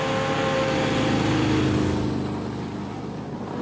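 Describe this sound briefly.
Sport motorcycle engines revving hard as the bikes accelerate.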